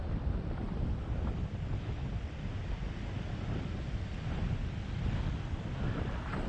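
Steady rush of airflow buffeting a wing-mounted camera's microphone as a hang glider soars in flight.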